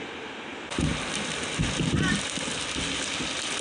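Spam frying and potatoes boiling side by side in a non-stick frying pan: steady sizzling with fine crackles, starting abruptly about a second in. A few low thumps come around two seconds in.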